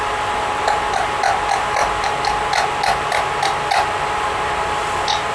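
Pet parakeet making short, sharp clicks with its tongue and beak: a run of about three clicks a second lasting some three seconds, then a shorter run of a few clicks near the end.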